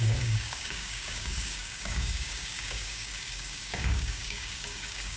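Beef chunks and bone-in ribs sizzling in hot oil and their own rendered fat in a nonstick pot: a steady frying hiss, with a few louder strokes as a wooden spatula stirs and scrapes the meat.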